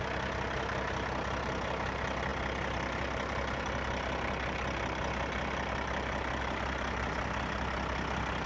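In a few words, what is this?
diesel truck engine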